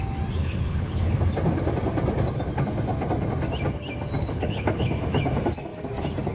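Caterpillar crawler bulldozer's diesel engine running steadily with the machine standing still, a deep even rumble with a fast clatter in it.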